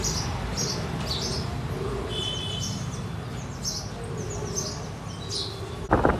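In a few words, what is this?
bird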